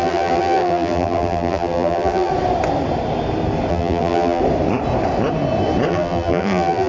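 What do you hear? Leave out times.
Many motorcycle engines running together in a slow group ride, several overlapping engine notes. Their pitch rises and falls as riders rev.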